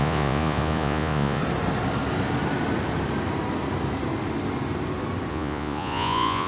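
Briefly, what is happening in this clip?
Alstom Régiolis (Coradia Polyvalent) regional multiple unit.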